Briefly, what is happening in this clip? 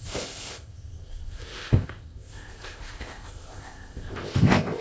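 Handling of a hard-shell suitcase's zippered fabric lining: repeated rustling and scraping.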